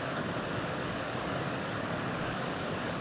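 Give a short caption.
Steady, even hiss of falling rain, heard from inside a car.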